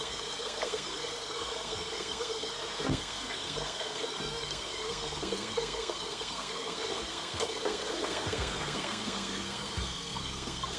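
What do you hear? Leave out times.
Tap water running steadily into a kitchen sink.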